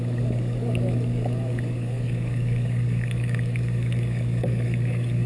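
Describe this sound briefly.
Steady low hum of a reef aquarium's water pumps.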